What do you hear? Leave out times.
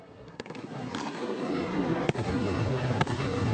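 Aerial firework shells bursting in quick succession.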